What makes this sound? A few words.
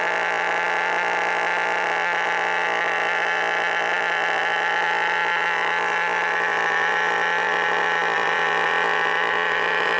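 nitro RC engine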